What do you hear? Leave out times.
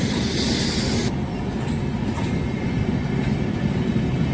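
Tejas Rajdhani Express LHB passenger coaches passing close by: a steady rumble of steel wheels on rail, with clickety-clack over the rail joints.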